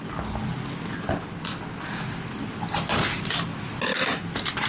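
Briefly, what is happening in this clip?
Small cardboard parcel being cut with scissors and torn open by hand: irregular snips, clicks and short rustling rips of cardboard and tape.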